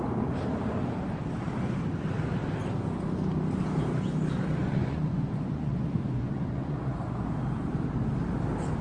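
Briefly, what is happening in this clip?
Steady outdoor background noise: a low, even hum with a windy hiss over it.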